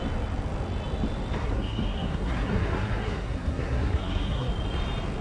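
Marker pen squeaking and scratching on a whiteboard while writing, with short high squeaks now and then, over a steady low background rumble.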